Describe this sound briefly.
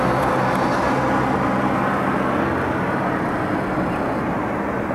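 Steady outdoor traffic hum.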